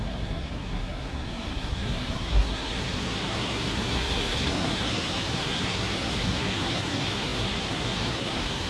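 Steady rushing of wind through leafy trees, swelling about two and a half seconds in and then holding, with one low bump on the microphone shortly before.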